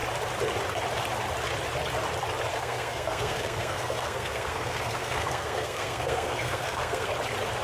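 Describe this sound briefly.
Steady rushing water of a flowing stream.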